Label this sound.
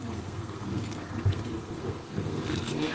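liquid pouring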